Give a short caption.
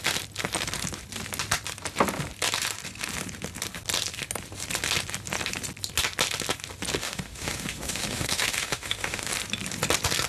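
Blocks of crunchy gym chalk being crushed: a dense, continuous run of crunching and crumbling crackles.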